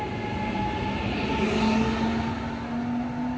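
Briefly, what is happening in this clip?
Electric passenger train passing at speed.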